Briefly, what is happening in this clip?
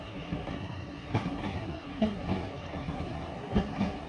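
Meitetsu 9500 series electric commuter train pulling away from a station platform. Its wheels clack over the rail joints in quick pairs that come louder and more often as it gathers speed, over a steady whine.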